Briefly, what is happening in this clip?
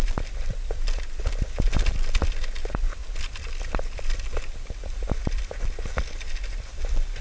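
Bicycle rattling along a rough concrete lane: the wire front basket and frame clatter in irregular knocks over a steady low rumble of riding wind on the microphone.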